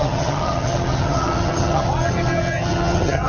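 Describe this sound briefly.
Helicopter heard from inside its open-door cabin.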